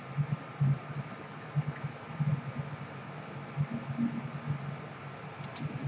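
A hardcover book being handled and turned, with soft irregular low bumps over a faint steady room hum.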